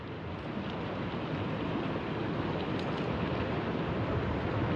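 Steady rushing noise of sea and wind, slowly growing louder, with a faint tick about three seconds in.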